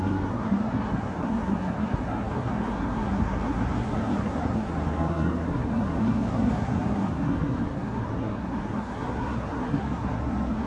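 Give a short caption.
Steady noise of dense traffic on a multi-lane urban expressway, cars and trucks passing continuously.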